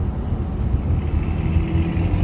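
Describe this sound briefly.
Steady low rumble of a car driving on a wet road, heard from inside the cabin.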